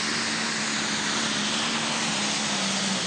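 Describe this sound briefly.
International light super stock pulling tractor's turbocharged engine running at full throttle under load down the track, with a high whine held steady over the engine note.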